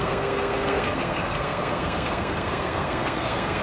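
Birds chirping over steady outdoor background noise, with a steady tone that stops about a second in.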